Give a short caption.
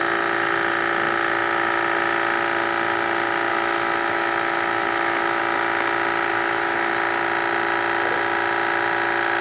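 Small model Stirling engine running at speed: a steady mechanical whir from its spinning flywheels, cranks and pistons.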